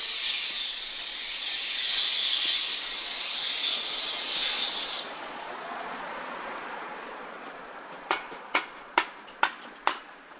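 A steady high hiss fades out about five seconds in. Near the end come five sharp, ringing hammer strikes, about two a second.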